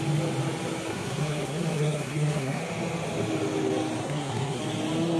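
Hoover cordless stick vacuum running steadily as its motorised brush head sweeps spilled granules off a carpet, over a steady background hum with a low tone that comes and goes.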